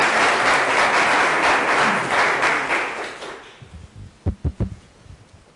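Audience applauding, dying away about three seconds in, followed by a few dull low thumps in two short clusters.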